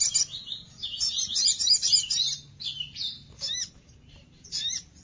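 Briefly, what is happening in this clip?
Male sunbird (sogok ontong) calling: sharp, high-pitched chirps and fast trills in repeated bursts.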